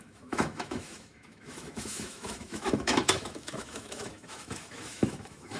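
A car's plastic wheel arch liner being pulled out of the wheel well: irregular scraping and rustling of stiff plastic, with a few sharp knocks, the loudest about five seconds in.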